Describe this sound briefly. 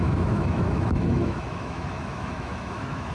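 Steady hum inside a Tokyo Metro Marunouchi Line subway train standing at a station.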